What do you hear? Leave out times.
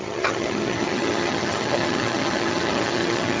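A stainless steel bowl and spatula clinking against a cooking pot as seafood is scraped into simmering broth.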